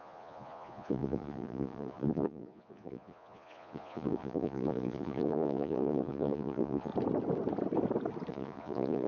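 Wind buffeting the microphone: a low, uneven rumble that comes and goes in gusts. It dips briefly about two and a half seconds in, then blows harder through the second half.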